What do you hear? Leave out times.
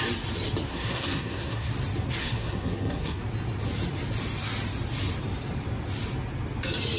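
Metal wok spatula and ladle scraping and knocking against a wok as stir-fried noodles sizzle.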